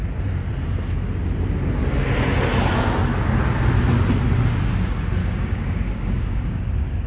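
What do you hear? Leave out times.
A vehicle going by.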